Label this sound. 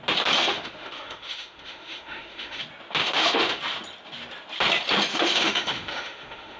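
punching bag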